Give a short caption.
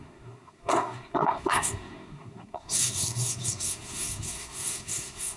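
A drawing tool scratching on paper.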